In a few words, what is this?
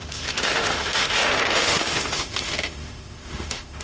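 paper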